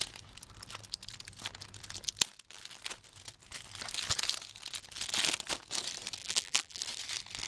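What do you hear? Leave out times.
Plastic shrink wrap being torn and peeled off a Blu-ray case, crinkling and crackling in irregular bursts with an occasional sharp click.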